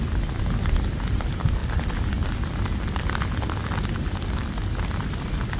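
Wind buffeting the microphone, a gusty low rumble, over a faint steady wash of flowing river water with scattered light crackles. A brief bump of wind just after the start.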